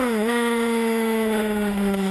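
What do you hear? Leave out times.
Yamaha R1 inline-four sportbike engine under way at speed, its note climbing and falling with the throttle.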